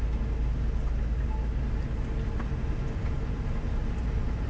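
Scania S500 truck's diesel engine pulling steadily, heard inside the cab as a steady low rumble with tyre noise on a packed-snow road.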